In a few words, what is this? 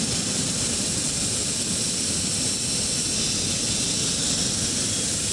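stream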